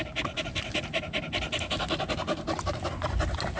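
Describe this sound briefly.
Dog panting rapidly and steadily, broken by a few sharp clicks.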